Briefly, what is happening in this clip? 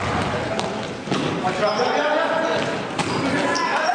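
A basketball bouncing on a gym floor amid the voices of players and spectators.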